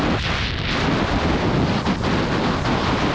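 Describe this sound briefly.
Wind rumbling on a helmet camera's microphone.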